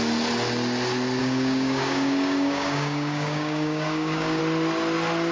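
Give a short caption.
Nissan Skyline R32 GT-R's twin-turbo straight-six making a full-throttle pull on a chassis dyno at stock boost.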